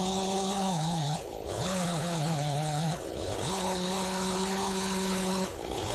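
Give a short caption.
Stihl MS 291 two-stroke chainsaw bucking a log into rounds.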